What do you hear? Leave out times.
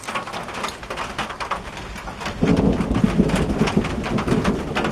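Steady rain falling on a tin roof, the drops ticking densely and evenly.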